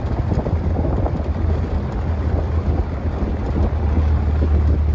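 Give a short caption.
A vehicle driving along a dirt road: a loud, steady low rumble with rough road and wind noise buffeting the microphone.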